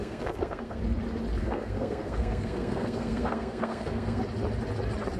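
Amphibious duck tour vehicle driving along a street: its engine hums steadily under road noise, with wind buffeting the microphone.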